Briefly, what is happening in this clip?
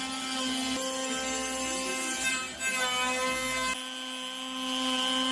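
DeWalt compact router running at speed, a steady whine, routing an edge profile into a pine board.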